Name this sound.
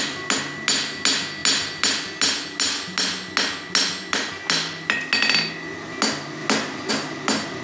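hammer on anvil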